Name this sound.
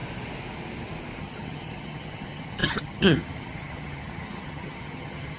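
cough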